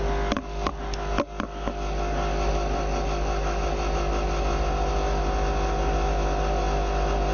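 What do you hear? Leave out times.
Ascaso Steel espresso machine's vibratory pump running steadily while a shot of espresso is extracted.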